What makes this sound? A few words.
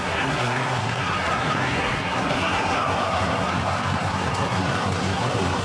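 monster truck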